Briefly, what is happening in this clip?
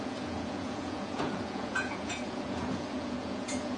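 A handful of sharp clinks of a cup and dishes being handled.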